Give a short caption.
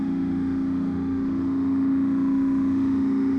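Antique tractor engine running hard at a steady speed under load, pulling a weight-transfer sled.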